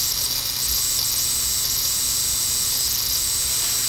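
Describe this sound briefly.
Steady hiss of the recording's background noise, with a faint constant high-pitched whine and a low hum underneath; no other sound stands out.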